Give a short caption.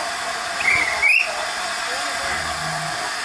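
Steady hiss of steam from LNER A4 locomotive 60009 as it moves slowly out with its train, heard from a carriage window.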